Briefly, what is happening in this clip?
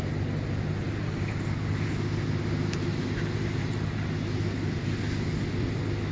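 Steady low drone of a cruise ship's machinery, several low pitches held without a break, over a light rush of wind and sea.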